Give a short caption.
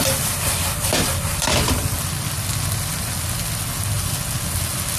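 Shiitake mushrooms and scrambled egg sizzling in a pan as they are stir-fried with a plastic slotted turner.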